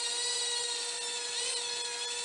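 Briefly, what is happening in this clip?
Flex-shaft rotary tool running with a steady high whine, its grinding bit porting a motorcycle cylinder head, the higher pitches wavering as the bit bites into the metal and eases off.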